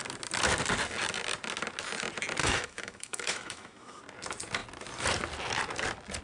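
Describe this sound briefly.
Packing tape being picked at and torn off a cardboard box, with irregular crinkling and scraping of the packaging and a few sharp, loud rips among them.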